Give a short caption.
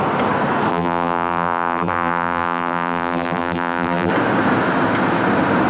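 Road traffic passing by the level crossing.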